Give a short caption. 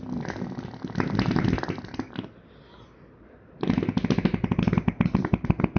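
A child blowing raspberries on a bare belly: lips pressed to the skin and buzzing with a rapid flutter.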